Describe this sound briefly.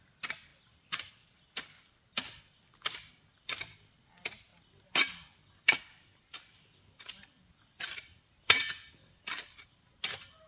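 Hand hoes chopping into loose soil.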